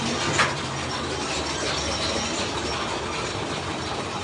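Big Thunder Mountain Railroad mine-train roller coaster running on its track: a steady rattling rumble, with one sharp knock about half a second in.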